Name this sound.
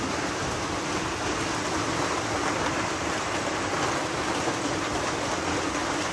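hailstorm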